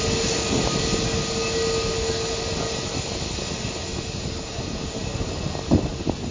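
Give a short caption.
Aircraft jet engines running with a steady whine over a rushing noise, slowly fading away.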